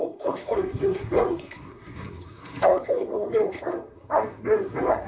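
Guard dog barking repeatedly in short, quick barks, easing off for about a second around the middle, then barking again.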